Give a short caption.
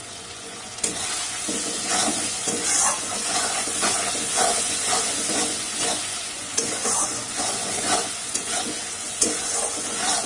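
Onions and ground spices frying in hot oil in an aluminium kadai, stirred with a spatula.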